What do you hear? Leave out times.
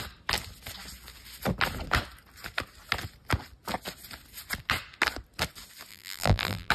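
A deck of tarot cards being shuffled by hand: a steady run of irregular light clicks and flicks of card edges, a few of them louder snaps.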